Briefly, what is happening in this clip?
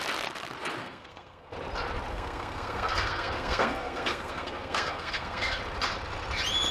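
John Deere tractor engine running steadily under load as its front-loader grapple drags a tarp of rocks off a trailer, with rocks clattering and knocking as they tumble off.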